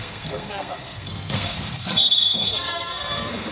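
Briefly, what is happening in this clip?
Basketball being dribbled on a hardwood gym floor.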